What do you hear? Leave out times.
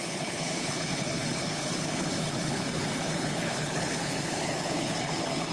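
Twin General Electric F404 turbofans of an F/A-18 Hornet running at taxi power: steady jet noise with a high turbine whine held on a few fixed pitches.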